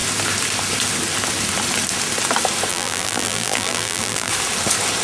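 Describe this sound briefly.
Light rain falling on the leaves of woodland, a steady soft hiss with scattered close drops ticking at irregular moments.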